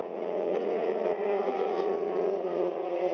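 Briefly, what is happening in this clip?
Formula 3 race car engines running at high revs as two cars go through a corner together, the engine note falling slowly in pitch.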